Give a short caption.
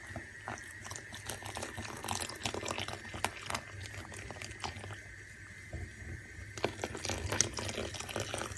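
Wooden chopsticks stirring water into flour in a bowl to make batter.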